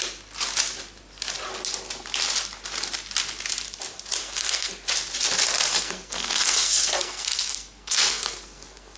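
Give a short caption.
Baking parchment being folded, creased and smoothed flat by hand, crinkling and rustling in irregular bursts.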